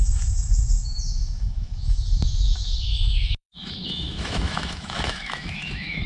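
Footsteps through leaf litter on a forest floor, with birds singing. The sound cuts out abruptly a little past halfway, and after it birdsong goes on over faint rustling.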